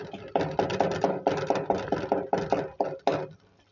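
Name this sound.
spatula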